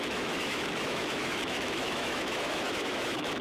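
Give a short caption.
Mascletà barrage of firecrackers, so dense that the bangs run together into one continuous, very loud din that overloads the phone's microphone.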